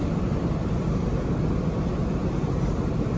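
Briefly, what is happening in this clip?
Airbus A330-200 cabin noise in flight: a steady low rush of engines and airflow, with no change or sudden sounds.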